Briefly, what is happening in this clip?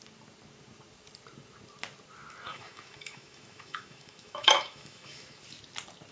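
A person chewing a mouthful of raw venison, with several sharp clicks of chopsticks against ceramic dishes.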